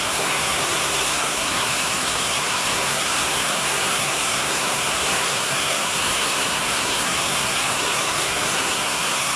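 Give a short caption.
Small woodland waterfall: several short cascades of a brook splashing over mossy rocks into a shallow pool, a steady even rush of water with no change in level.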